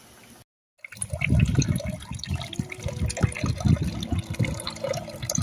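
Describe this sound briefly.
Live pond loaches wriggling in a bucket of water: a dense, uneven run of small wet splashes and slaps.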